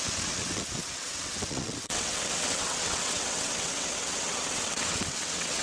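Surf breaking on a beach with wind buffeting the microphone, a steady rushing noise that drops out for an instant about two seconds in.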